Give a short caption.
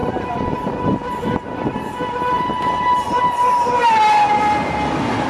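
Indian Railways WAP-5 electric locomotive sounding a long, steady horn as it approaches on the adjacent track.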